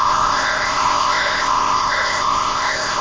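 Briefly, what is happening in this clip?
Electric rotary potato peeler running while it peels a potato into long continuous strips: a steady motor tone that wavers slightly in pitch over an even hiss.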